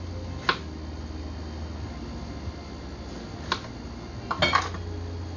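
Knife and cutting-board knocks and clinks as a chopped onion is cut and handled: one knock just under a second in, another a little before four seconds, and a quick clatter of several about a second before the end, over a steady low hum.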